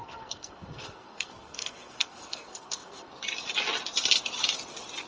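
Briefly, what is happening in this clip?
Weeds being pulled up by hand from gravel: rustling leaves and roots and loose pebbles clicking against each other in scattered bursts.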